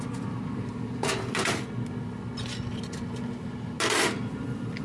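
Metal tongs and a metal sheet pan clattering as a smoked rib roast is lifted off a pellet smoker's steel grate and set down: two short bursts of clatter, about a second in and again about four seconds in, the second louder, over a steady low hum.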